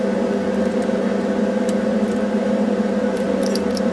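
Steady hum with a few faint metallic clicks and ticks, most of them about three and a half seconds in, as an 8 mm hex key works the steering-stem fixing bolt loose on a Mantis electric scooter's front column.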